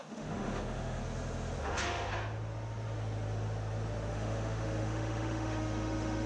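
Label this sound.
skid steer engine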